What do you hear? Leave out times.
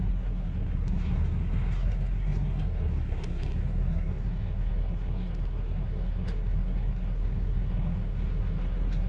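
Compact tractor engine running steadily under load while it drags a single-shank ripper through hard, dry soil.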